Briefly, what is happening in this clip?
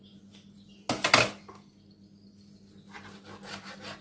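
Large kitchen knife chopping raw chicken on a cutting board.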